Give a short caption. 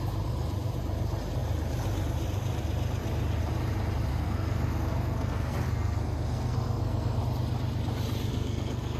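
Diesel freight locomotives passing close by, their engines running with a deep, steady rumble.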